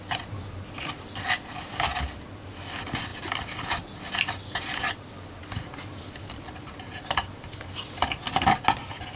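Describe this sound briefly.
Irregular clicks, taps and scraping from hand-assembling a small wooden speaker box: polyester stuffing, a speaker's metal mounting plate and small screws being handled and fitted.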